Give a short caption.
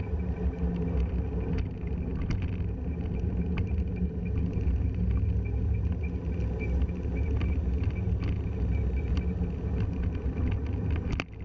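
Honda motor scooter being ridden along a road: steady engine and road rumble picked up by a camera mounted low on the scooter's front.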